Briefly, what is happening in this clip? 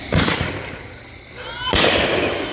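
Consumer firework cake shots bursting overhead: three loud sharp bangs.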